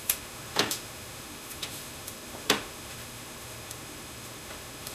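A few faint, sharp clicks and ticks from fingers peeling a planner sticker off its backing and pressing it onto a paper page, over quiet room tone; the loudest click comes about two and a half seconds in.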